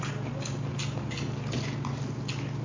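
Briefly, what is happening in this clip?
Close-up mouth sounds of a person eating instant noodles by hand.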